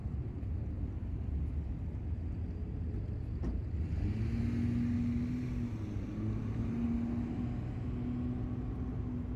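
A car driving past, its engine hum and tyre noise swelling about three seconds in and dying away near the end, over a steady low outdoor rumble.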